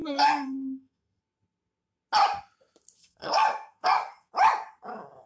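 Small chihuahua-type dog barking at a toy being dangled in front of it: a couple of sharp barks at the start, then after a short pause a quick run of about five more, the last one fainter.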